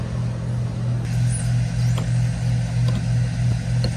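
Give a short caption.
Aviation fuel pump running with a steady, slightly pulsing low hum while a helicopter is refuelled with Jet A-1. Light clicks and clatter come from the fuel nozzle and hose being handled.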